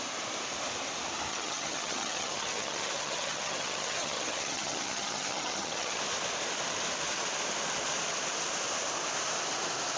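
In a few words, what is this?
stream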